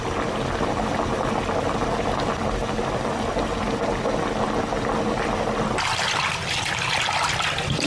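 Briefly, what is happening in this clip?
Fish braising in liquid in a wok, a steady simmering bubble.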